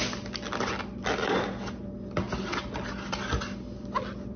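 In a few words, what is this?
packaging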